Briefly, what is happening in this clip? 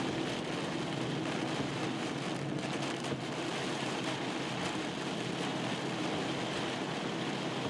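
Heavy rain beating steadily on a car's windshield and roof, heard from inside the car during a severe thunderstorm downpour.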